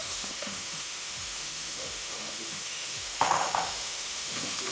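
Pieces of pufferfish and onion sizzling steadily in hot olive oil in a stainless steel pot, as they brown. A silicone spoon stirs and scrapes against the pot, with a louder scrape about three and a half seconds in.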